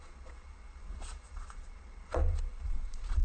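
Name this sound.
card pack wrapper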